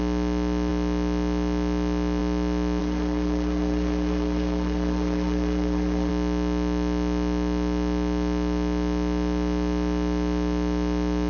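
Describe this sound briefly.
Steady, unchanging electrical mains hum with a buzzy stack of overtones; nothing else is heard over it.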